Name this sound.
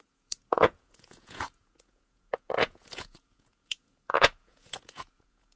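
slime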